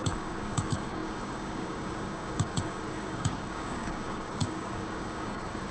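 Computer mouse button clicking: about seven short, sharp clicks at uneven spacing, some in quick pairs, over a faint steady hum.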